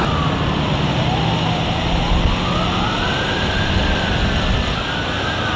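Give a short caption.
Police car sirens wailing, two or more sweeping up and down at once and overlapping, over steady traffic noise.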